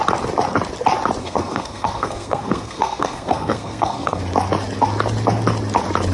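A horse's hooves clip-clopping on asphalt at a walk, in an even rhythm of about four hoofbeats a second.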